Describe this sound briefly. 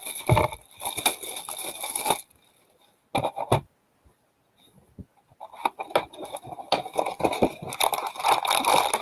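An Upper Deck hockey hobby box being torn open and its foil-wrapped card packs pulled out and set down, crinkling and rustling in irregular bursts with short pauses.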